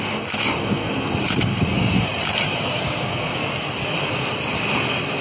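Steady distant running of a Cessna Citation 500's Pratt & Whitney JT15D turbofan engines as the jet waits on the runway before takeoff. Three sharp clicks come about a second apart in the first half, with a low thump near the middle.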